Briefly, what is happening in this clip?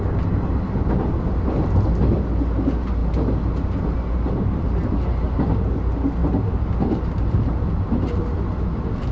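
Cabin sound of a Nishitetsu Tenjin Ōmuta Line limited express train running: a steady low rumble of wheels on rails, with scattered faint clicks.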